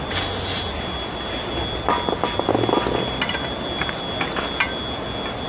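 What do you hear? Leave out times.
Sharp metallic clicks and a run of small clinks and rattles as a spanner works the heated exhaust manifold nuts on a Volvo B200E cylinder head.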